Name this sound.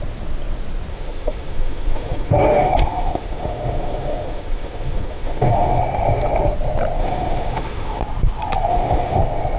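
underwater breathing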